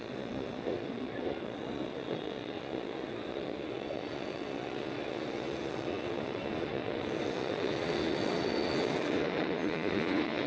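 Indian Railways WAP-4 electric locomotive and its coaches approaching and passing close by, the rumble of wheels on rail growing steadily louder over the second half and loudest as the locomotive goes past near the end.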